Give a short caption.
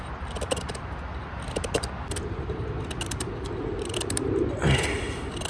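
A knife shaving curls off a small wooden stick in a run of short scraping strokes.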